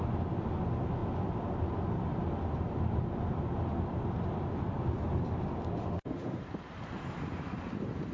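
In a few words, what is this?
car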